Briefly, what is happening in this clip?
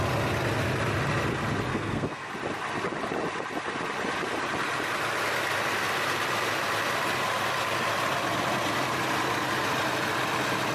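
Chevrolet 454 big-block V8 idling steadily.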